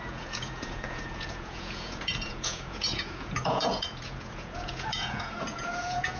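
Cutlery clinking and scraping against plates during a meal, in scattered short clicks, with one louder clatter a little past halfway.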